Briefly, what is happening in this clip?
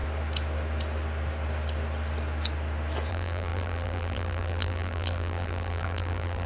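Close-up eating sounds: scattered short, sharp clicks from chewing and from fingers mixing rice and pork curry on a plate, over a steady low hum.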